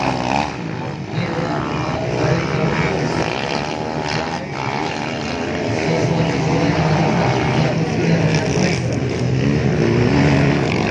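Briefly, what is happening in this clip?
Several motocross bike engines racing together, their pitch repeatedly rising and falling as riders work the throttle and shift.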